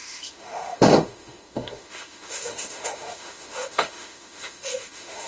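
Aerosol can spraying onto a rag held against an aluminium cylinder head, a steady hiss that stops about half a second in. Then a loud knock as the head is handled on the workbench, followed by a few lighter knocks and soft rubbing.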